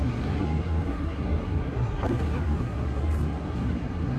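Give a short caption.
Steady low rumble of street traffic, like a large vehicle's engine running.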